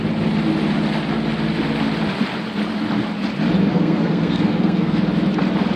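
Jet ski engine running steadily under way, getting louder about three and a half seconds in.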